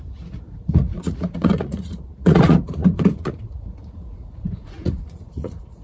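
Clicks, knocks and short rattles of hands handling power cables, plugs and small items. A cluster about a second in, the loudest rattle about two and a half seconds in, then a few lighter clicks.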